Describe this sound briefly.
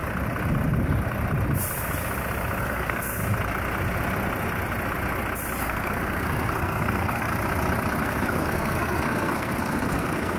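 Diesel engine of a skid-steer loader running steadily while its bucket tips.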